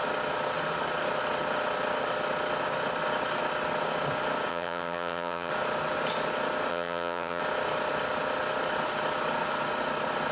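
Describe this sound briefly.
ASUS X543UA laptop's CPU cooling fan running with a steady jet-engine-like whine made of several tones.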